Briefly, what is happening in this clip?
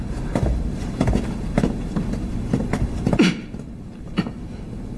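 Footsteps on a hard floor as several people walk away, an irregular run of sharp footfalls.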